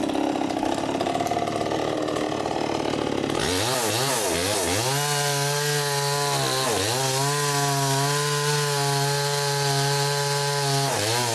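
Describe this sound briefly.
Chainsaw cutting into a coconut palm trunk.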